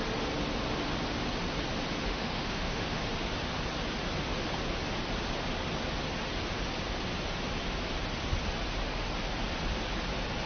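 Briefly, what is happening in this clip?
An insect stridulating: a steady, high-pitched buzz in long trains broken by short gaps.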